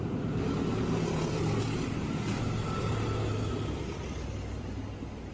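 Passenger train of stainless-steel coaches passing close on the track: a steady loud rumble of wheels on rails with a low hum, easing slightly near the end.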